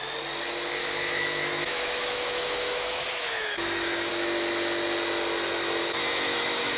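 Electric jigsaw cutting through a board: the motor whines up to speed and runs steadily, with a brief dip in pitch a little past halfway.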